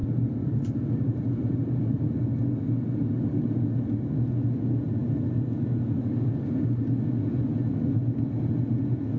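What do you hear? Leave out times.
Steady cabin drone of an ATR 42-600's Pratt & Whitney PW127 turboprop engines and six-blade propellers in the climb just after takeoff: an even, low hum with a few fainter steady tones above it.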